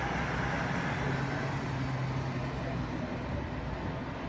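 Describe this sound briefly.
Steady road-traffic noise of a city with a low engine hum.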